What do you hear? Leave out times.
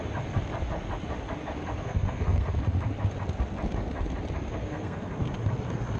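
Model train running on a model railway layout: a steady low rumble of wheels on the track, with a quick, regular clicking over it.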